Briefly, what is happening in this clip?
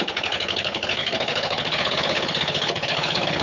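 Ford Ranger pickup's engine running rough under heavy throttle, a loud, fast, uneven rattle of firing pulses that doesn't let up. It is running poorly, which the crew puts down to the engine being short of fuel.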